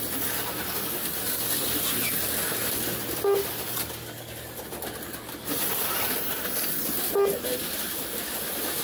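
HO-scale slot cars running on a plastic track with a steady whir. A short pitched beep cuts through about every four seconds.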